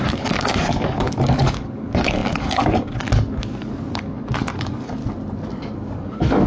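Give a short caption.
Foil trading-card packs crinkling and rustling as they are pulled out of an opened hobby box and set down in stacks, with sharp ticks and taps of cardboard and packs. A few clicks come first.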